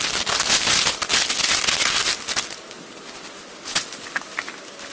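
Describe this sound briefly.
Plastic tarp rustling and crinkling as it is handled and smoothed on the ground.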